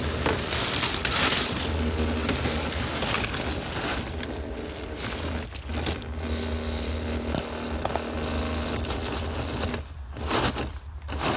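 Small electric RC crawler truck (a TRX-4 clone) crawling over dry leaves and twigs: its motor and gears whine in stretches while the leaves crunch and crackle under the tyres, with one sharp click about seven seconds in.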